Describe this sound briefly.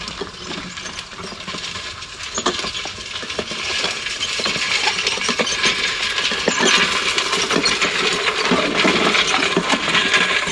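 Landzie peat moss spreader, a push-along mesh drum, rolling over bare soil with a dense run of clicks and rattles as the drum turns and sifts out peat moss.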